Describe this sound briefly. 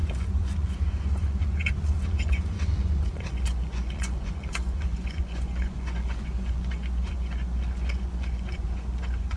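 A person biting into a fried chicken sandwich with lettuce and chewing it with faint, scattered crunches and clicks, over a steady low hum.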